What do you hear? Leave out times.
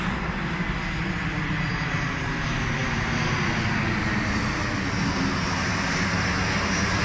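Airplane flying over.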